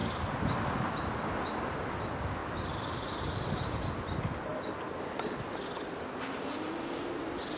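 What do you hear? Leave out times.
Outdoor ambience.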